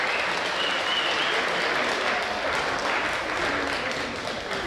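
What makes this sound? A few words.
audience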